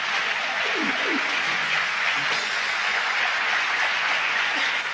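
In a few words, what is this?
applause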